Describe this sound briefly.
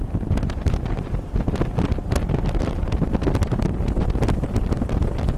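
Mazda MX-5 race car heard from inside the cockpit at racing speed: the engine running under load, with heavy wind buffeting the microphone.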